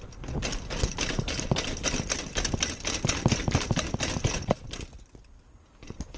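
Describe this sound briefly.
Mountain bike with a RockShox suspension fork rattling down concrete stairs: a fast clatter of knocks as the wheels jolt over the steps.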